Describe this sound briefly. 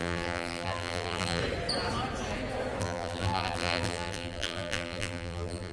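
A volleyball bouncing with sharp knocks on a hardwood gym floor, with a few short sneaker squeaks, over the steady chatter of players and spectators in a large reverberant gym.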